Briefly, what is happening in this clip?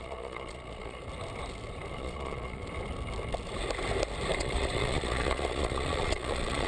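Wind rushing over a handlebar-mounted camera's microphone while a Ritchey Breakaway cyclocross bike rolls along, with tyre noise and small rattles from the bike and mount as it rides from pavement onto a snow-covered trail.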